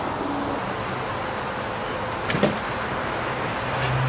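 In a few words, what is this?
cant hook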